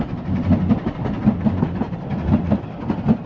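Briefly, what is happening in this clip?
Narrow-gauge steam train.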